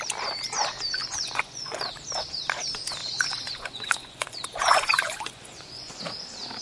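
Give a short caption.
Water splashing and sloshing as hands rub eggplants and tomatoes clean in a plastic tub of water, with birds chirping steadily in the background.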